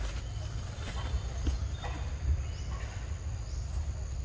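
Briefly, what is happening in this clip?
Outdoor ambience: a steady low rumble with scattered crackles and snaps of dry leaves and twigs as monkeys move through cut branches and leaf litter, plus a few faint high chirps.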